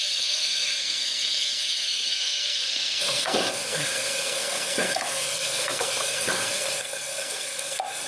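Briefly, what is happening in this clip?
Tap water running and splashing into a plastic basin as snails are washed by hand.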